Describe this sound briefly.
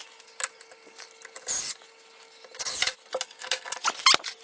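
Scattered clicks, rustles and short squeaks from handling a curtain-rod mounting bracket and screws and fitting the bracket to the wall.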